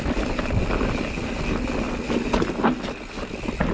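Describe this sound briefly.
Mountain bike riding fast down a dirt singletrack: tyres rumbling over dirt, roots and rocks with many small knocks and rattles from the bike, under a steady high whine.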